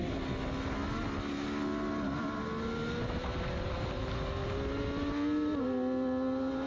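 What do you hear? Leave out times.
600 cc sportbike engine at full racing pace.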